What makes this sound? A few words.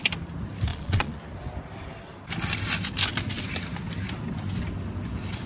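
vacuum cleaner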